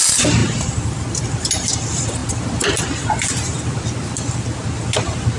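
Welding arc crackling in a short burst of under a second as a weld is laid on a broken bolt, followed by a few scattered sharp metallic clicks.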